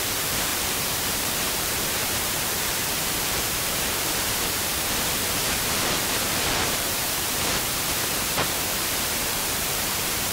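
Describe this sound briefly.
Loud, steady hiss of static-like white noise, strongest in the treble, with no other sound standing out.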